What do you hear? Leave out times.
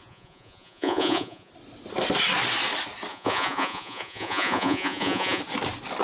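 Handling noise on a wooden workbench.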